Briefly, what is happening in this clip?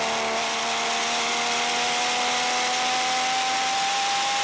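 Porsche engine heard from inside the cabin on a track lap.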